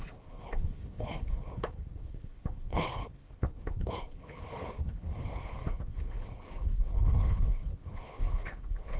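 Flaring tool being screwed down onto the cut end of a metal fuel line, squeaking with each turn of the handle about once a second. A few light clicks come first as the tool is set on the pipe.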